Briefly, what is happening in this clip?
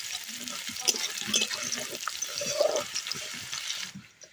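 Chopped onions sizzling in hot oil in a metal kadai, stirred with a steel ladle that knocks and scrapes against the pan.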